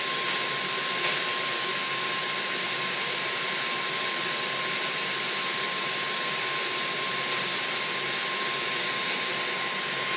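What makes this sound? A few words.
gas burner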